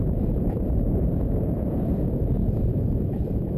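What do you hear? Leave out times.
Loud, steady low rumble of wind buffeting the microphone mixed with the boat's triple outboard motors running.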